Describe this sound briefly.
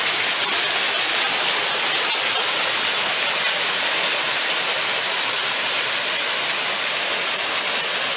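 A small waterfall pouring down a mossy rock face: a steady rush of falling water.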